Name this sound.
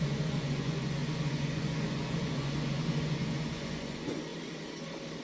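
aircraft tug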